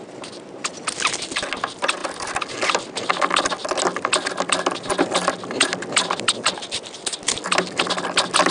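Pipe wrench tightening a threaded reducing elbow onto a black iron gas pipe: a quick, irregular run of small metallic clicks and ticks, starting about half a second in.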